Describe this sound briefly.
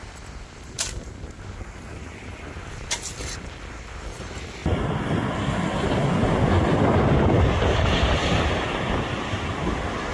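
Wind on the microphone with a few sharp clicks.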